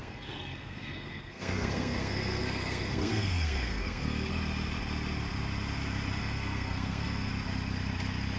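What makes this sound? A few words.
motorcycle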